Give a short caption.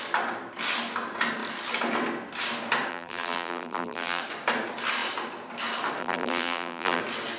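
Hand ratchet wrench clicking in quick repeated strokes as the bumper bolts are worked loose.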